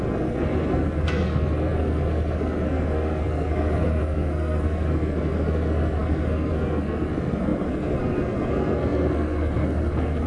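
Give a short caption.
IVECO truck's diesel engine droning steadily with tyre and road noise, heard from inside the cab while cruising on a motorway.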